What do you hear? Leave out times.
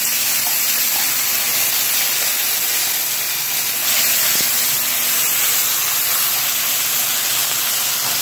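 Steak sizzling steadily in a hot frying pan on a gas burner, with soy sauce just added to the pan.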